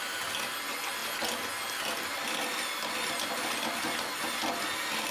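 Electric hand mixer running steadily, its beaters churning through a bowl of soft cooked butternut squash, potatoes and carrot.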